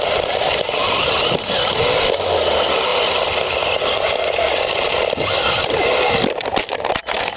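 Radio-controlled car driving over wood-chip mulch, its wheels and chassis making a loud, steady crackling crunch through the chips, with a few sharp knocks near the end.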